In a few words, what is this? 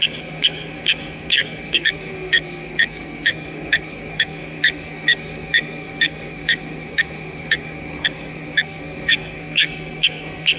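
animal call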